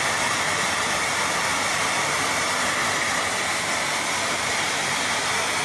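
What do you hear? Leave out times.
Handheld hair dryer blowing steadily over a wet watercolour painting to dry the paint.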